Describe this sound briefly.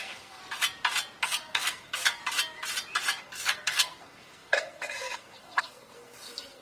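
Steel scythe blade being whetted with a whetstone.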